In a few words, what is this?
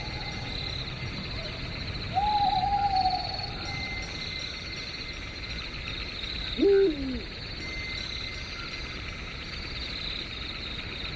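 owl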